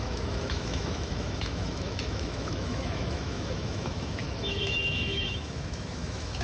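Steady street traffic noise, with a short horn toot about four and a half seconds in. Near the end comes a quick run of sharp metal clinks from a spoon striking a steel tumbler as eggs are beaten in it.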